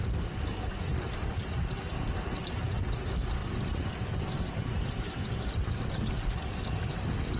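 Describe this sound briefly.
Seawater sloshing and lapping steadily against the hull of a small boat.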